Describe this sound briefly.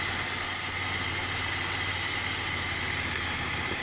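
Ducati Monster 797's air-cooled L-twin engine running steadily at low revs while the motorcycle rolls slowly along.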